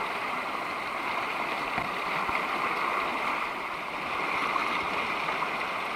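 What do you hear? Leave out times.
River rapids rushing steadily, heard close to the water from a kayak running the whitewater.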